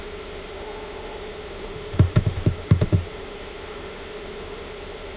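A quick run of about eight keystrokes on a computer keyboard lasting about a second, about two seconds in, over a steady electrical hum.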